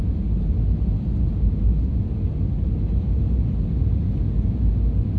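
Cabin noise inside an Airbus A320-232 on approach: a steady low rumble of its IAE V2500 engines and the airflow past the fuselage, with a faint steady hum above it.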